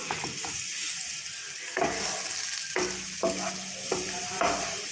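Butter and desi ghee sizzling faintly as they melt in a nonstick pan, while a wooden spatula stirs them. From about two seconds in, the spatula knocks against the pan about six times, each knock ringing briefly.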